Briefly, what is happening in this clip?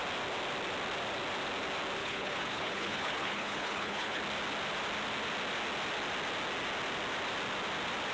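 Wind rush and motor-and-propeller drone picked up by a small camera riding on an E-flite Leader RC model plane in flight. It is a loud, even hiss with a faint steady hum under it that shifts slightly in pitch now and then.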